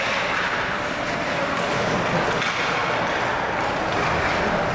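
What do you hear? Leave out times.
Ice hockey play at an indoor rink: a steady scraping hiss of skates on the ice.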